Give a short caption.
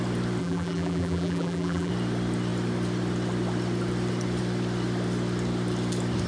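Aquarium filter return water pouring steadily into a stingray tub, over a constant low hum from the pump.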